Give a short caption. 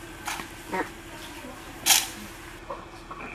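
A squad of soldiers drilling and coming to a halt on a grass parade ground: a few short scattered sounds.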